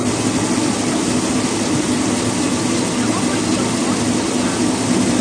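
Brush-roller washing and peeling machine (QD-MS-800) running: a steady motor hum under the hiss of water jets spraying onto ginger on the rotating brush rollers.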